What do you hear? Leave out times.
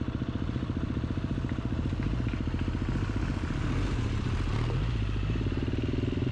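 BMW R1250 GS Adventure's boxer-twin engine running under way, heard close from on board with a strong low rumble.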